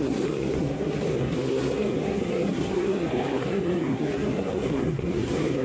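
Yamaha 60 hp two-stroke outboard running steadily with the boat under way, a steady engine drone over the rush of wind and water.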